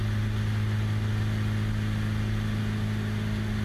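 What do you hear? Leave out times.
Single-engine biplane's piston engine and propeller in cruising flight, a steady, unchanging drone.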